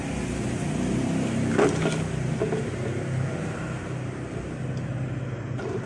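A steady low engine-like hum runs underneath, with one sharp knock about one and a half seconds in and a few light clicks near the end.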